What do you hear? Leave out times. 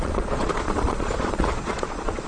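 Mountain bike ridden fast down a dirt singletrack trail: the tyres rolling over dirt and roots and the bike rattling, a steady rush dense with small knocks and clicks.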